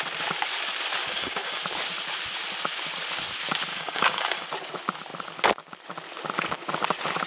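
Mountain bikes riding over a forest trail of dry leaves and twigs: tyres crunching and crackling with a steady rattle of the bikes, and one sharp loud knock about five and a half seconds in.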